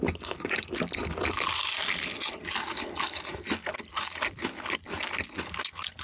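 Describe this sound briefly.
Close-miked eating: a person biting into and chewing crispy fried chicken, with crunching and wet chewing, and several louder crunching bites spread through.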